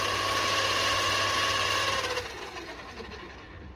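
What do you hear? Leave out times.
Mini lathe running with a steady whine.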